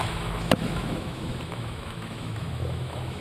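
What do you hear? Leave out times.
Ice hockey play heard from a goalie's helmet: several sharp clacks of sticks and puck.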